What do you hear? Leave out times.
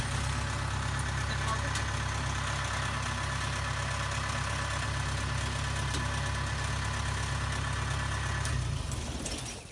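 Kubota Harvest King combine harvester's diesel engine running steadily.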